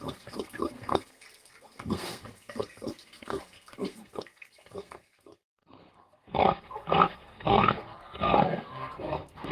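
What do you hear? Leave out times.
Domestic pig grunting: a quick run of short grunts.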